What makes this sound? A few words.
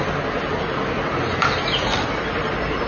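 bird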